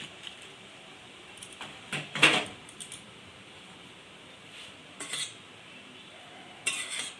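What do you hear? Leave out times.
A spatula scraping and clinking against a metal cooking pan and a steel bowl as a thick mustard fish curry is tipped and scraped out. The clanks and scrapes come in scattered groups.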